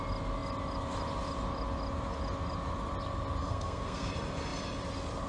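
EMD GP50 diesel-electric locomotive, its 16-cylinder turbocharged engine running steadily as the unit rolls slowly at low throttle: a steady drone with a constant whine above it.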